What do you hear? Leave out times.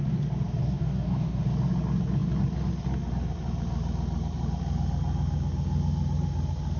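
Off-road race truck's engine revving as it works through rough, rocky ground.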